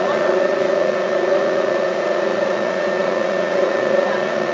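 Audi R8 LMS race car's V10 engine idling steadily during its warm-up.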